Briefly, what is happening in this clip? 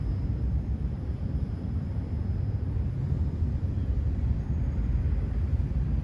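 Steady low rumble of passing road traffic and running vehicles, with no single event standing out.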